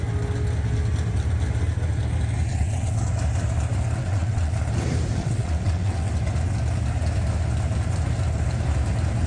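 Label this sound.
drag car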